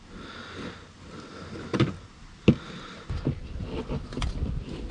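Knife knocking on a cutting board as a squid tube is chopped into bite-sized pieces: two sharp knocks about two seconds in and just under a second apart, among lighter handling sounds, with a low rumble in the last two seconds.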